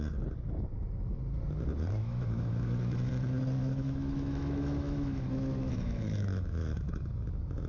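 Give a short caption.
Motorcycle engine heard from the bike: it slows, pulls away and eases off, runs low through a turn.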